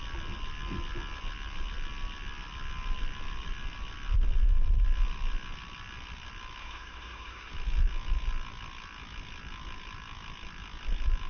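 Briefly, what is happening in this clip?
Williams Cycling bicycle wheel coasting down from speed, its freehub pawls clicking so fast they run together into a steady ratcheting buzz that slowly drops in pitch as the wheel loses speed. A few dull thumps stand out.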